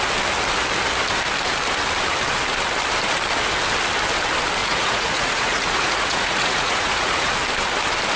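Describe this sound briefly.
Steady rain falling on tree leaves: an even hiss of rainfall with scattered drop ticks, unchanging throughout.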